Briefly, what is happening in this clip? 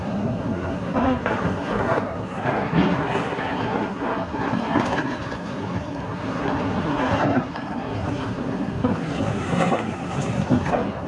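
SANY SY225 hydraulic excavator working under load, its diesel engine running steadily while the bucket digs into and lifts blasted rock.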